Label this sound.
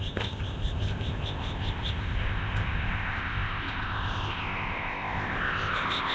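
bird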